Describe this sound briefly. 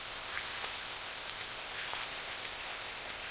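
A steady chorus of crickets and other insects.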